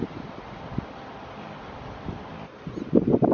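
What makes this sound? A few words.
wind noise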